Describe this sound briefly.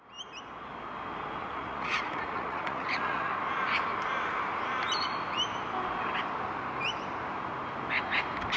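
Birds calling in short, sharp calls and squawks over a steady outdoor background noise.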